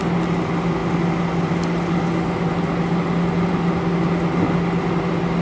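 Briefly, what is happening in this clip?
Cabin noise of an Airbus A319 taxiing with its CFM56 engines at idle: a steady drone with a strong low hum that does not rise, and a few faint clicks.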